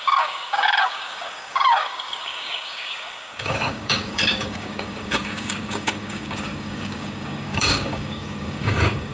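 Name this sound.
bird flock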